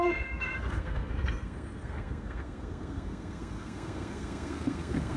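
Railroad grade-crossing bell ringing in quick repeated strokes, stopping about half a second in, over a steady low rumble and wind on the microphone. Near the end, cars driving over the crossing add a rougher tyre noise.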